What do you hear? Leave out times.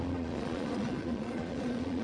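BNSF freight locomotive's horn sounding a series of long blasts.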